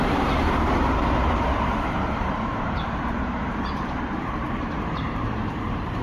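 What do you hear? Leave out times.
Road traffic: a steady rumble of cars passing, swelling and fading.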